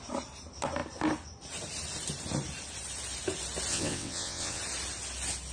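Two or three short knocks about half a second in as the kettle's plastic power base is handled, then steady, hissy rustling of plastic packaging.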